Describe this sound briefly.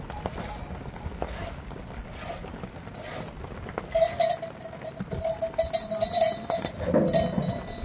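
A small livestock bell on the goats clinking irregularly as they move about.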